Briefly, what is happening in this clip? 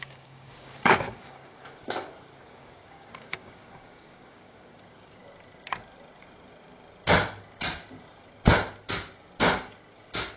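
Homemade pneumatic semi-automatic BB airgun, built around a quick exhaust valve, firing shot after shot.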